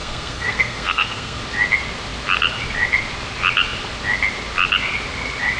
lizzie frogs long
A chorus of frogs at Lower Duck Pond near the Oregon Shakespeare Festival in Ashland Oregon. Recorded with a Zoom H4N in May 2022
chorus, frog, field-recording